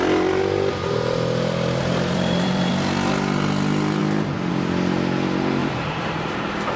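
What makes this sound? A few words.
vehicle engine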